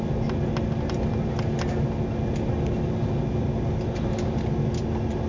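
Steady drone of a moving bus, heard from inside, with scattered light rattles and clicks.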